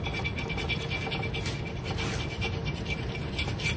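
Fingernail scratching the coating off a paper lottery scratch-off ticket on a tabletop: rapid, faint repeated scrapes.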